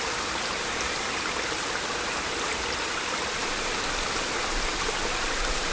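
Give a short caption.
Small forest mountain stream running steadily over stones, a continuous even rush of water.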